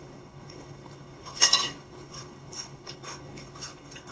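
Chopsticks clinking and tapping against ceramic plates while picking up food. One sharp, ringing clink comes about one and a half seconds in, followed by lighter scattered clicks.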